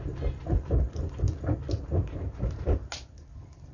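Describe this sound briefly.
A hand fan waved rapidly over a wood fire.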